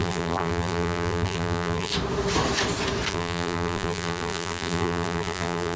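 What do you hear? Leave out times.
Pages of a book being turned and handled.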